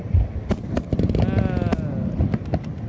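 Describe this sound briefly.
Aerial fireworks going off: a fast, irregular string of bangs and crackles as shells burst overhead.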